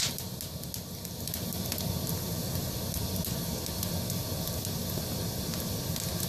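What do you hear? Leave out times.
Split wood logs burning in a fireplace, crackling with frequent irregular sharp pops over a low steady rumble.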